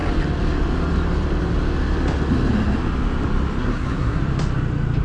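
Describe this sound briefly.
Motor scooter engine running steadily while riding, with wind and road noise on a helmet-mounted microphone.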